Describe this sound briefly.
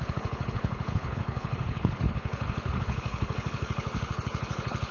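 An engine running steadily at an even speed.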